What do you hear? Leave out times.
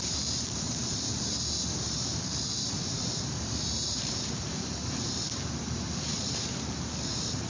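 Insects chirping outdoors, a high, pulsing buzz that repeats steadily.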